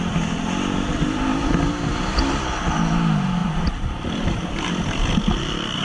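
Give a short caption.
2014 Honda CRF 250 four-stroke single-cylinder motocross bike racing, heard from a helmet-mounted camera, its engine pitch repeatedly rising and falling as it revs up and backs off.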